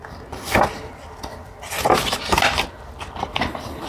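Paper banknotes and the clear plastic pages of a ring-bound cash binder being handled and turned over: a few short, quiet rustles and crinkles.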